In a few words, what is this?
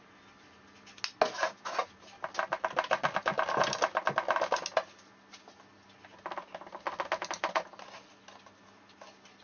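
spoon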